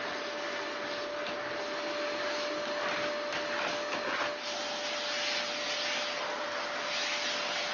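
Canister vacuum cleaner running, its motor holding one steady whine under a loud rushing hiss. The hiss swells and eases as the floor nozzle is pushed back and forth over a wooden floor.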